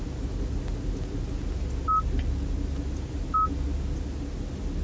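Two short, high beeps from the Hyundai Verna's touchscreen infotainment system as options are tapped, the first about two seconds in and the second a second and a half later, over a low steady hum.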